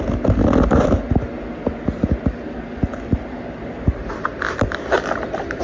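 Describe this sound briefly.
Small metal parts and hardware being handled on a workbench.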